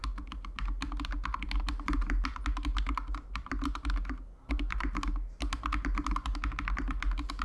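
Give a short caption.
Fast, continuous typing on a GMMK TKL mechanical keyboard with Gateron Yellow linear switches lubed with Tribosys 3204, PBT doubleshot keycaps and clipped, lubed Cherry stabilizers, at about 60 words a minute.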